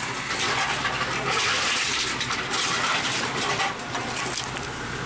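Tomra T-53 reverse vending machine running while it prints a deposit receipt: a steady, noisy whir that eases off about three and a half seconds in.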